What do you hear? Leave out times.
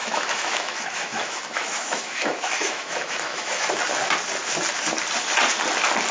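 A litter of young puppies nursing and jostling on their mother.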